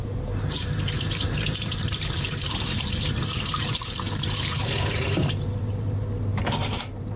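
Tap water running into a sink for about four and a half seconds, then shut off, followed by a brief second splash about a second later.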